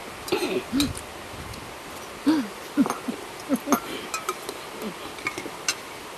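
Small clicks of spoons and chopsticks against bowls at a meal, with about half a dozen short low hummed sounds at irregular intervals between them.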